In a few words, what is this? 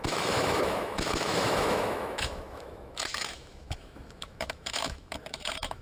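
shotgun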